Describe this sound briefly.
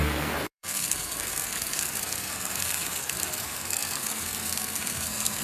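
Heavy rain pouring down in a steady, loud hiss onto a roof and waterlogged ground, with water running off.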